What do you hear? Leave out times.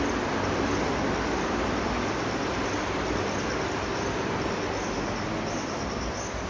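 Crickets chirping under a steady rushing noise.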